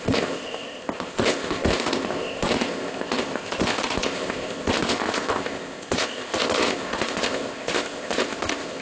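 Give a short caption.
Fireworks and firecrackers going off nonstop.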